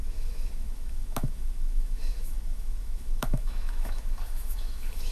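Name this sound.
mouse click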